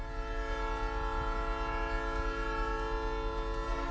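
A locomotive's air horn sounds one long chord-like blast of about four seconds, over the low, steady rumble of the moving train.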